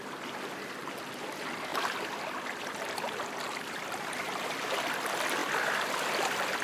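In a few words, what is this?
water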